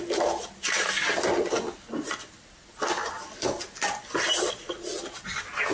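Pages of a spiral-bound coloring book being turned by hand: a string of soft, short paper rustles and flaps.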